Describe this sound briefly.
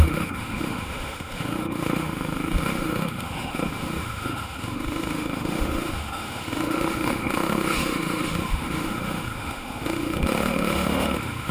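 Off-road motorcycle engine running hard under the rider, its revs rising and falling over rough trail, with the bike's chassis clattering.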